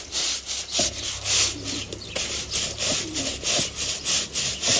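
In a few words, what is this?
scrubbing brush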